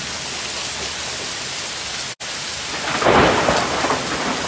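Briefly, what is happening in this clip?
Thunderstorm: heavy rain pouring steadily, heard from inside a screened patio enclosure.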